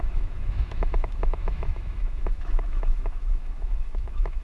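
Bicycle jolting along a bumpy dirt track: irregular sharp clicks and rattles, in quick clusters, over a steady low rumble of wind on the microphone.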